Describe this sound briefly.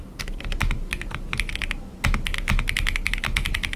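Continuous fast typing on a Monsgeek M1W aluminium mechanical keyboard with Wuque Studio Morandi linear switches: a dense run of key strikes, broken by a few brief pauses.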